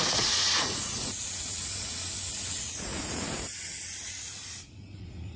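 Air carbon arc gouging: the loud, rough hiss of the carbon rod's arc and the compressed-air jet blowing away the molten steel. About half a second in it turns to a thinner, higher hiss, and it drops away sharply about four and a half seconds in.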